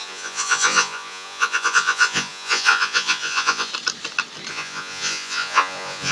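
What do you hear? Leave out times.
A lop-eared rabbit gnawing a cardboard toilet-paper tube: quick runs of small crunching clicks.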